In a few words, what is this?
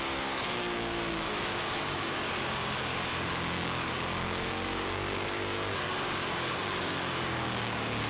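motorcycle engine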